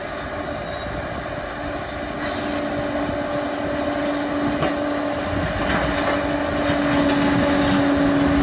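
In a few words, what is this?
bulldozer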